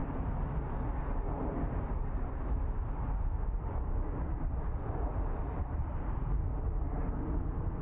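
Steady low rumble of airfield ambience, with no siren heard.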